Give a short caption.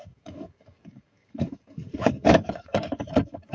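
Hard plastic clicks and knocks as a cup holder insert is pushed and worked into place in a 2004 Toyota Camry's centre console.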